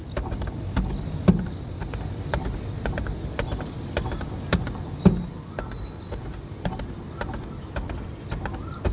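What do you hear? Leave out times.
Irregular light taps and a few duller thumps as a cylindrical engine air filter element is knocked and handled against a steel plate to shake the dust out.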